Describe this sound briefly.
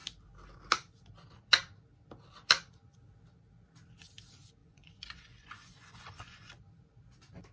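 A folded white cardstock card base being handled on a craft mat.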